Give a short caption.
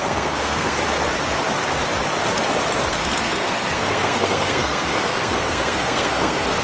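Fast, shallow stream rushing over rocks. A dog splashes through the water.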